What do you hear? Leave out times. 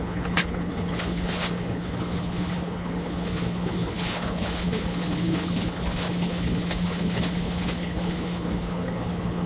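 A steady low hum, like a household appliance running, with a few faint clicks over it.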